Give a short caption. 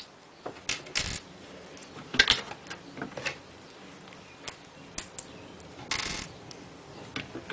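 Plastic LEGO bricks clicking and clattering as they are handled and fitted together: a run of irregular sharp clicks and light knocks.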